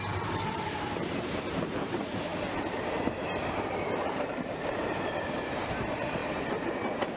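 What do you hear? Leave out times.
Canadian National diesel freight train passing close by.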